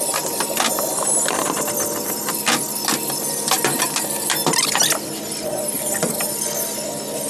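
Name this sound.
metal tools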